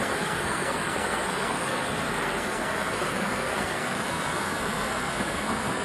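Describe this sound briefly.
Steady rushing of a rocky stream cascading below a waterfall, white water pouring between boulders.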